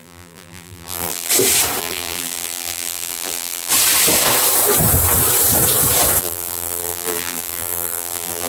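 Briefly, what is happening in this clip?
Soft scrubbing with a few small knocks.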